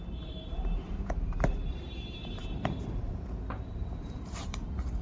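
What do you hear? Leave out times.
Seal on a cardboard phone box being opened by hand.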